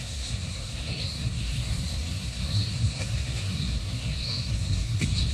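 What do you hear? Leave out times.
Outdoor ambience: faint, scattered high chirps of insects over a steady low rumble.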